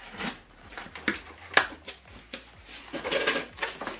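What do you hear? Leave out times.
Large cardboard box being opened by hand, with the tape slit and the top flaps pulled back.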